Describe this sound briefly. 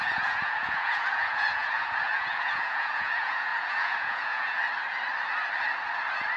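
A massed flock of snow geese calling all together as they take off, a dense, unbroken din of honking.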